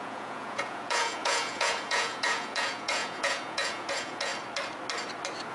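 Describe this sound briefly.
Hammer striking a screwdriver to drive a stuck key out of the crankshaft keyway of a Briggs & Stratton engine.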